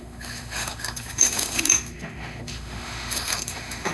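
Hard seashells clinking and rattling against each other in a bin as a large dog noses through them, with two sharper clicks about one and a half and two seconds in.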